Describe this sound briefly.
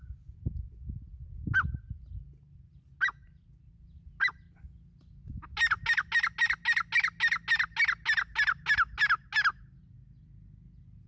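Grey francolin calling.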